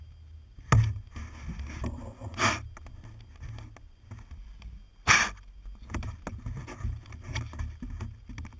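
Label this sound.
footsteps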